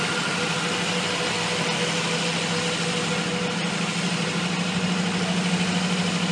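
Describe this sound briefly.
Diesel engines of parked fire trucks and an ambulance idling, a steady low drone.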